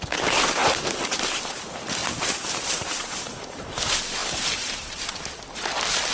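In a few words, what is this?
footsteps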